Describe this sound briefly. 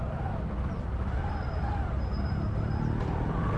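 Steady vehicle engine and road noise from driving along a city street.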